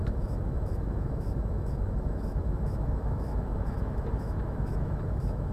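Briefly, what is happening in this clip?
Steady engine and tyre noise heard inside a lorry cab cruising at motorway speed.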